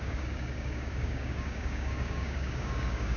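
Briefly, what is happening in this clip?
John Deere 624G wheel loader's diesel engine running steadily as the loader climbs onto a lowboy trailer deck: a continuous low rumble.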